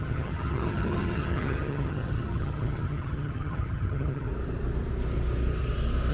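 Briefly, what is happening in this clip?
City road traffic.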